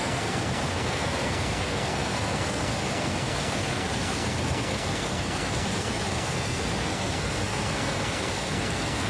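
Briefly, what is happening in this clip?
Tank wagons of a long freight train rolling past close by: a steady, loud noise of wheels on rail.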